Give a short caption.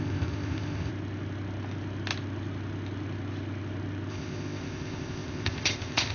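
A steady low hum runs throughout, with a few short, light clicks and ticks over it as the screws of a cordless impact driver's plastic housing are worked loose by hand.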